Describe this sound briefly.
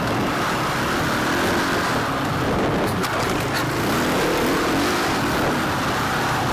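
Off-road dirt bike engine running hard, its pitch rising and falling as the throttle opens and closes over a bumpy dirt track, heard close up from an onboard camera.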